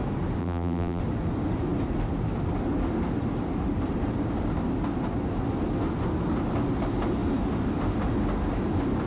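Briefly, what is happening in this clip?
Kurobe Gorge Railway narrow-gauge passenger train running, heard from inside the carriage at the open window.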